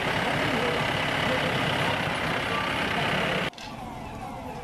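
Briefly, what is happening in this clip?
Busy street noise: many voices talking at once and vehicle engines.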